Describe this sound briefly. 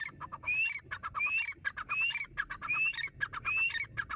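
Grey francolin calling.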